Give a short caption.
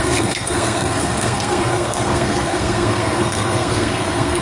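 Beaten egg for an omelette frying in hot oil in a wok: a steady sizzle that slowly eases as the egg sets.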